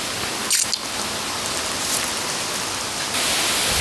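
Two brief, sharp clicks close together a little under a second in, over a steady faint background hiss.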